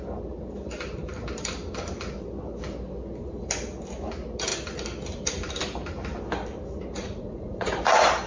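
Small clicks and light rustles of small plastic parts and hardware being handled while an electric lawn mower is assembled, with one louder, brief handling noise near the end.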